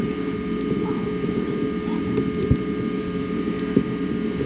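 Steady low hum of an old home-video camcorder recording, with a couple of soft knocks partway through.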